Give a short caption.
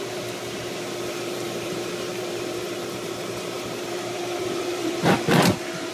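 Pool pump running on high speed, pushing water through the heater plumbing: a steady hum with a rushing of flowing water.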